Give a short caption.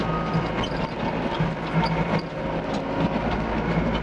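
Doosan DX55 mini excavator's diesel engine running steadily, with frequent small clanks and rattles from the machine.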